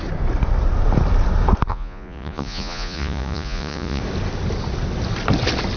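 Wind buffeting the microphone over water splashing as a hooked tarpon thrashes at the side of the boat, with a few short knocks.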